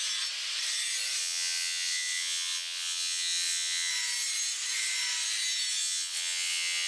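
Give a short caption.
Angle grinder with an abrasive disc grinding the leaf-spring steel of a cleaver blade: a steady motor whine under a loud hiss of grinding.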